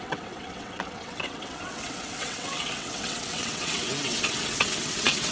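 Sliced vegetables sizzling in hot oil in a wok, with a metal ladle stirring them and clicking against the pan now and then. The sizzle grows louder about two seconds in.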